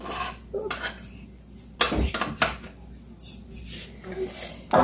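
Spoon scraping berry purée off a Thermomix lid and knocking against the lid and bowl, with small clicks and scrapes and two sharp knocks, the loudest about two seconds in and another near the end.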